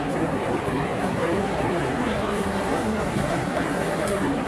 Midtown East, New York City, New York, USA - NYC, grand central station
NYC, grand central station, main hall, pedestrians, hum of voices;
15 February